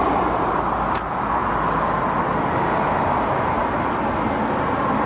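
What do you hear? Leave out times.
Steady noise of road traffic on a city street.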